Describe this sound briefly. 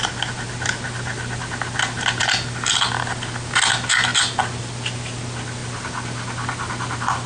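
Thin metal pick scraping and prying baked eyeshadow out of a plastic compact: clusters of sharp clicks and scratches with short pauses between.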